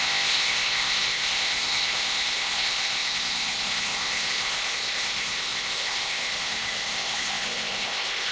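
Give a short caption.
Vertical band sawmill running steadily while sawing teak planks, a constant mechanical drone with a steady high ring over it.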